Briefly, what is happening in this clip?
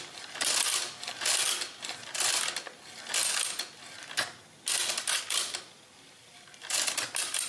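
The crank of a 1920s Monroe model K mechanical calculator is turned by hand, and its exposed gear train and mechanism clatter in a run of short bursts.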